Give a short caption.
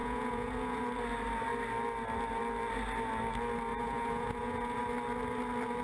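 Racing outboard motor on a tunnel race boat running at steady high revs, its pitch easing off and picking back up a couple of times.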